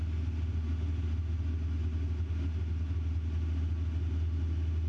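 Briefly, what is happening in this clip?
Van's RV-4 light aircraft's piston engine and propeller running at steady cruise, heard from inside the cockpit as a loud, unchanging drone with a strong low hum and a hiss above it.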